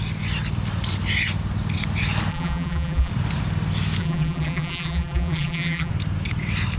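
Thin stainless knife blade drawn across a Smith's two-sided sharpening stone: short rasping scrapes, one stroke after another at an uneven pace, as the worn edge is sharpened back up.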